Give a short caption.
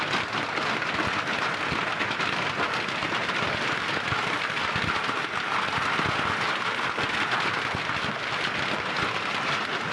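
Hailstorm with heavy rain: rain and hailstones falling steadily on wet soil, leaves and a ploughed field, a dense unbroken hiss of countless small hits.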